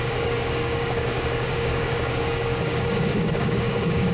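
Small benchtop metal lathe with a flat-belt step-pulley drive running, its motor and belt giving a steady hum, while a drill in the tailstock is run into the spinning workpiece. The sound grows a little louder and rougher for a second or so about two and a half seconds in.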